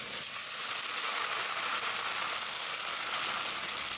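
Marinated beef slices sizzling in hot desi ghee with fried onions in a pressure cooker: a loud, steady hiss.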